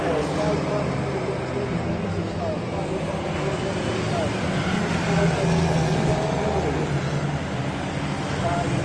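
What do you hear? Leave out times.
A pack of Ministox stock cars racing around the oval, their small engines revving up and down as they go through the bends and along the straights.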